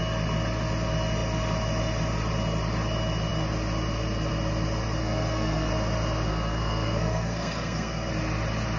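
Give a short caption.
JCB 3DX backhoe loader's diesel engine running steadily while the backhoe digs soil and loads a tipper truck. Its even hum changes briefly a few times.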